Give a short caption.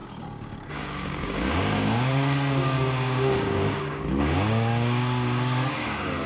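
Two-stroke petrol chainsaw cutting into a wooden log. The engine revs high and its pitch sags and recovers again and again as the chain bites into the wood. It eases off briefly a couple of times before cutting again.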